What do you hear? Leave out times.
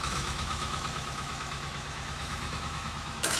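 A few sharp clicks and knocks of the plastic covers of an HP LaserJet 1020 printer being handled and fitted onto its frame.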